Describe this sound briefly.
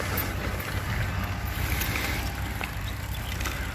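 Wind rumbling on the microphone, a steady low noise with faint scattered clicks.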